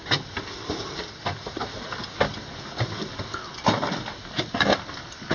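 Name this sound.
footsteps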